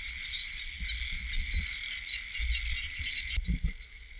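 Steady high chirring of crickets and other night insects, with low rumbling thuds of footsteps through grass and handling noise as someone walks along a bank. There is a short louder thud a little before the end.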